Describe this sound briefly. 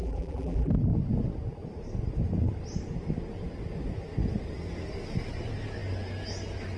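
Hand-sewing.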